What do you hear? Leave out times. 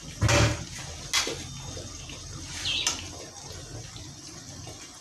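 Egg omelette frying on a stone griddle: a faint steady hiss with a few sharp clicks and pops.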